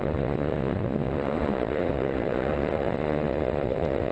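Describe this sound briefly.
Airflow rushing over the microphone of a pole-mounted camera on a tandem paraglider in flight.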